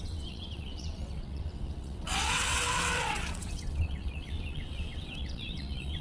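Birds chirping over a steady low outdoor rumble. About two and a half seconds in, a loud rushing blast from an elephant's trunk lasts about a second.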